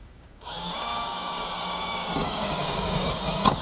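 Cordless drill boring a hole through a plastic battery box lid: a steady motor whine that starts under a second in and stops abruptly at the end.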